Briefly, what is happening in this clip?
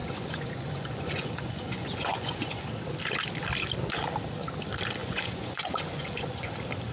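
Shallow water trickling and splashing, with many short, irregular splashes throughout.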